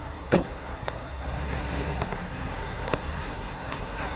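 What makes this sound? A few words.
car door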